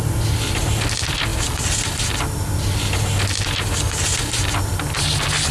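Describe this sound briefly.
Sheets of paper rustling and crackling as they are picked up and leafed through, in short irregular bursts, over a low steady hum.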